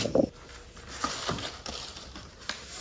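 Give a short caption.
Paper wrapping on a gift crinkling and rustling as it is handled.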